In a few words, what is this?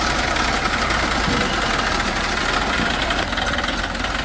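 diesel engine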